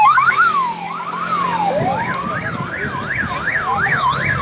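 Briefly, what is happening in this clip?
Police escort sirens leading a bicycle race.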